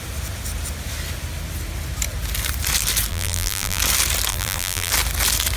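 Clear plastic sheet crinkling and crackling as it is handled and opened out to wrap around a ringed branch, starting about two and a half seconds in, over a steady low rumble.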